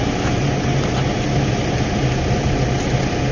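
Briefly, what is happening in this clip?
Engine idling steadily with an even low hum, most likely the machine that carries the quick coupler.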